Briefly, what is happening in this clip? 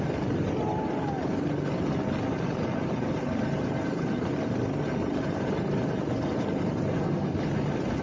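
Military rescue helicopter hovering right overhead, its rotor and turbine running loudly and steadily without a break.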